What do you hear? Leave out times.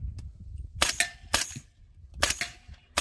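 Suppressed AR-15 in 300 Blackout with a Griffin Recce 7 suppressor firing subsonic rounds.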